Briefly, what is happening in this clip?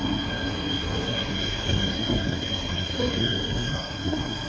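ITX-Maum electric multiple unit, two sets coupled, rolling slowly into the station as it brakes to a stop. Its wheels rumble under a steady high-pitched brake squeal.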